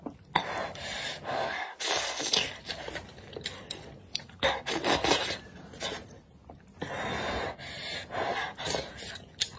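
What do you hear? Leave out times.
Close-up eating sounds: wide noodles slurped from a spicy broth, with wet chewing and loud breaths between mouthfuls, in irregular bursts.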